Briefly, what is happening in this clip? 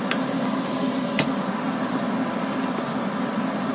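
Knife trimming beef steaks on a plastic cutting board: a handful of sharp clicks as the blade knocks against the board, over a steady low machine hum.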